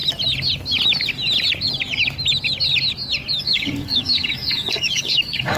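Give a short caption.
A flock of young Aseel chickens peeping and chirping while they feed. It is a dense, unbroken chatter of many short, high calls.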